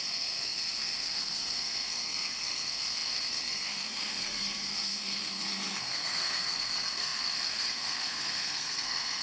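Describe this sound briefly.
Large band saw running and cutting through a dry log: a steady, loud, high hiss of the blade in the wood over the motor's hum.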